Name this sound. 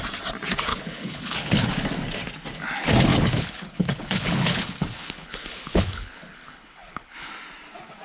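handling noise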